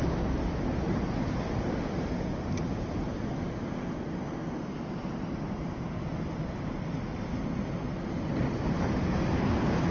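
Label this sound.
surf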